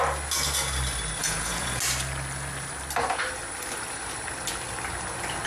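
Tomato-onion egg gravy simmering and bubbling in an aluminium kadai, over a low hum. Eggs are cracked into it, with a sharp tap about two seconds in and a few lighter clicks. The sound cuts off just before the end.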